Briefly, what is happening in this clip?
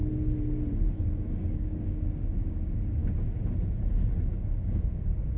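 Steady engine and road rumble inside the cabin of a moving car.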